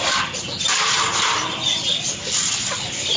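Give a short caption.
Caged aseel chickens flapping their wings and clucking as feed grain is put into their clay bowls.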